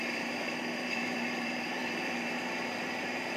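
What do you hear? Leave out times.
Electric juicer/blender's small grinder jar dry-grinding roasted chickpeas, almonds and crystal sugar into powder.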